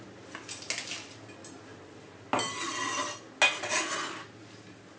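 Kitchen knife knocking a few times on a wooden cutting board while slicing endive, then two longer rustling scrapes about two and a half and three and a half seconds in, as the cut leaves are pushed off the board into a glass salad bowl.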